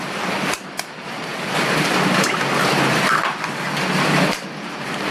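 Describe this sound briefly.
Eggs being cracked by hand and emptied into a stainless steel mixing bowl.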